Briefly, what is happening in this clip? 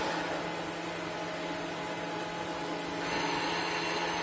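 CNC lathe turning a velocity-stack trumpet from metal bar stock: steady machine running and cutting noise with a constant hum.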